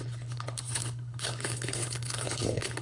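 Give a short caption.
Clear plastic binder pocket pages crinkling and rustling as photocards are slid out of and into the sleeves, with many small irregular crackles and clicks, over a steady low hum.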